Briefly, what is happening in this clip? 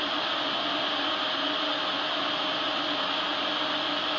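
Epilog Mini 24 CO2 laser cutter running as it cuts 3 mm wood: a steady noise of its air and extraction fans with a constant hum, unchanging throughout.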